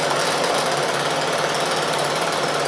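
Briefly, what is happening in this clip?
A steady machine hum.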